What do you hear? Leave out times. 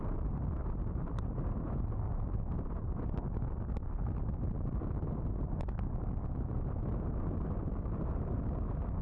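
Wind buffeting the action camera's microphone on an inflatable sailing dinghy under way, mixed with water rushing and splashing past the hull.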